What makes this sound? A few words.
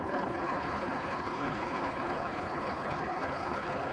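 milling machine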